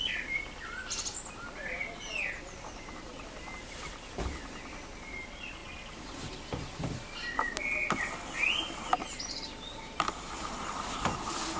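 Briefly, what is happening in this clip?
Small birds chirping: short, quick rising and falling calls scattered throughout, with a few sharp clicks in between.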